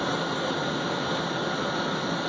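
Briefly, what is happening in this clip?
Miyano LM-21 four-spindle CNC turning center running, its spindles turning parts with a steady, even machine whir and hiss.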